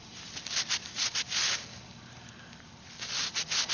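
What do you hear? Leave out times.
Gloved fingers rubbing dirt off a freshly dug Indian head penny close to the microphone, in four short spells of quick scratchy strokes.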